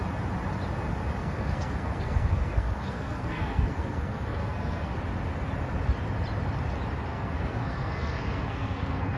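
Steady outdoor street ambience: a low rumble with a few faint bird chirps over it.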